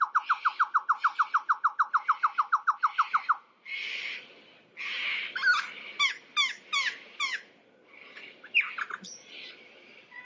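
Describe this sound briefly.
Superb lyrebird singing a varied run of sharp whistles and chirps.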